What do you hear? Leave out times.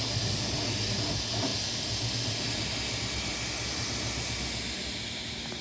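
Creality Ender-3 V3 KE 3D printer printing: a steady hiss of its cooling fans over a low, uneven hum from the moving print head and bed.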